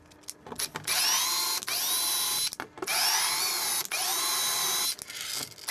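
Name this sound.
drill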